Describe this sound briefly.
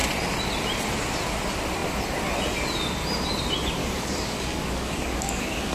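Small birds chirping in short, scattered calls over a steady background noise.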